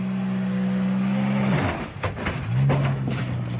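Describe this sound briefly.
A motorboat's engine running at speed as it approaches, its note rising slowly.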